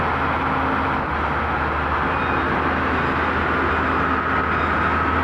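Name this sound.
excavator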